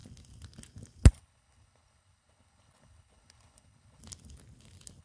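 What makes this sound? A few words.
wood stove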